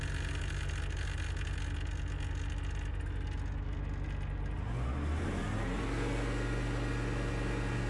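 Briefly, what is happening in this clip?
Small engine running on a dynamometer at about 7,000 rpm.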